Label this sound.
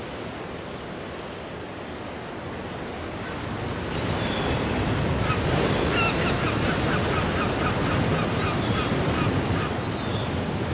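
ocean surf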